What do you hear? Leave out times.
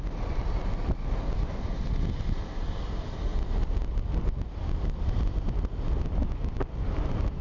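Wind buffeting the camera's microphone: a steady, loud low rumble with irregular crackling gusts.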